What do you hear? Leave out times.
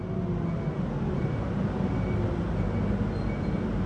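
Running sound of an Isuzu Erga city bus heard from inside the cabin: its 4HK1 four-cylinder diesel and torque-converter automatic pulling steadily along with road and body noise.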